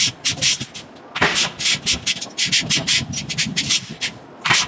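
A long-handled tool scraping over the face of a glowing-hot forged iron block: quick, rasping strokes several times a second, with two short pauses, about a second in and again about four seconds in.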